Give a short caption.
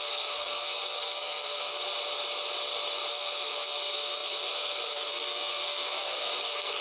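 Glass electric kettle heating water, sped up.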